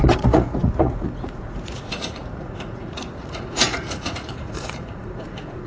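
A metal antenna mast settles into its plastic base with a heavy thump and a couple of knocks. It is followed by scattered light clicks and taps as hands work at the fastenings inside the base.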